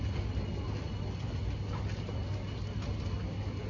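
Busy underground train-station platform ambience: a steady low hum with a background murmur of the waiting crowd.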